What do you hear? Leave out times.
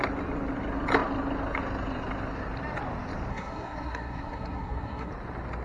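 Bicycle being ridden on pavement: a steady rush of tyre and wind noise on the camera.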